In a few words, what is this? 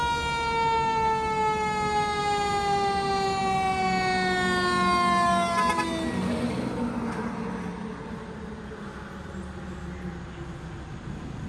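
fire engine siren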